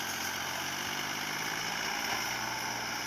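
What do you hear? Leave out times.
Diesel farm tractor engines running under load, pulling a trolley heaped with sand through soft ground; the engine sound shifts abruptly a couple of times.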